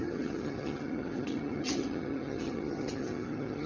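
A few light clicks from a Leaf razor as half double-edge blades and the blade bars are seated in its head, the sharpest about two seconds in, over steady room noise.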